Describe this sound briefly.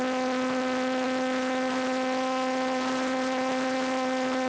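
Parkzone T-28 RC plane's electric motor and propeller, heard up close from the onboard camera with wind rushing over the microphone.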